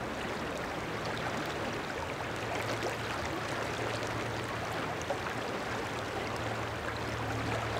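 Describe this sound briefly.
A shallow creek flowing over riffles: a steady, faint rushing of water.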